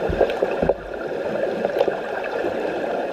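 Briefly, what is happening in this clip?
Swimming pool heard underwater through a submerged camera: a steady rushing, gurgling water noise. Scattered sharp clicks and knocks come from the underwater hockey play.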